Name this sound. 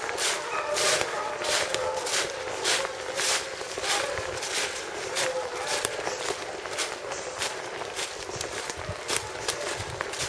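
footsteps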